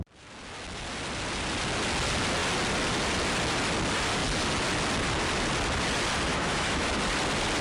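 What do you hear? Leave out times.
Wind rushing over a helmet-camera microphone as the bike speeds down a snow slope.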